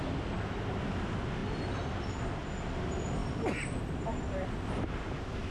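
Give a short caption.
Busy city road traffic heard from a walkway above the street: a steady low rumble of cars and motorbikes, with indistinct voices of passers-by.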